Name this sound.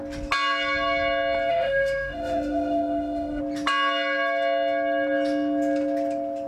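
bell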